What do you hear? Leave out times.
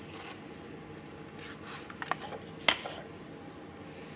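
Light clicks and taps of metal pens being handled in a cardboard gift box as one is lifted out.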